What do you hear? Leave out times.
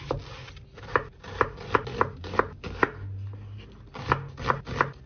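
A metal vegetable peeler scrapes down a carrot in irregular strokes.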